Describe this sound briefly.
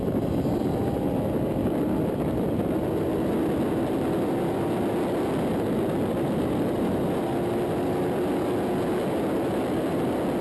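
Suzuki GSX-R 1000 inline-four engine running hard on track, under heavy wind rush on an onboard camera's microphone.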